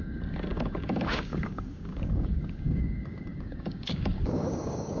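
Low rumbling wind and water noise around a fishing kayak, with a few sharp clicks and knocks from gear being handled on board.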